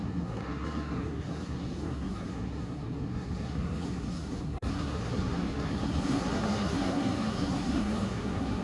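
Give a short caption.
Dozens of off-road dirt bikes launching from a mass race start and accelerating away, a dense wall of overlapping engine noise with many revs rising and falling as riders shift and open the throttle.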